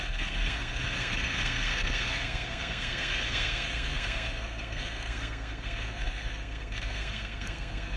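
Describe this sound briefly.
Wind rushing over the camera microphone on a Suzuki DR650 at speed, with the bike's single-cylinder engine running steadily underneath.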